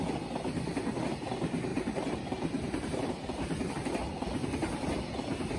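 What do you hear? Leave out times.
EF210 electric locomotive and its container freight wagons passing close by, the wheels clattering rhythmically over rail joints and turnouts.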